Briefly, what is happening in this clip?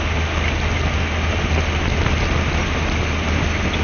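Motorcycle and trike engines rumbling as a line of bikes rides past.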